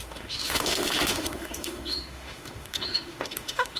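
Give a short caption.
Rose-ringed parakeets feeding on seeds, their beaks cracking and crunching with many scattered sharp clicks.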